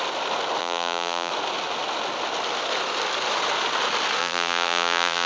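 Heavy rain falling on a car's roof and windows, heard from inside the car as a steady, dense hiss.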